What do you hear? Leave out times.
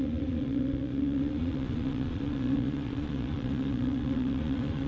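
Krone Big X 780 self-propelled forage harvester running under load while chopping maize, a steady machine hum with a strong low tone, mixed with the tractor and silage trailer driving alongside.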